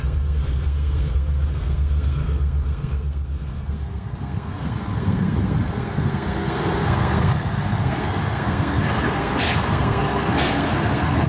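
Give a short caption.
CSX diesel locomotive running close by as it hauls covered hopper cars past.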